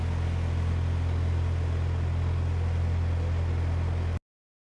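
Steady low drone of an idling engine, cutting off suddenly about four and a half seconds in.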